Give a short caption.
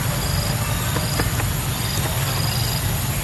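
Forest insects chirping.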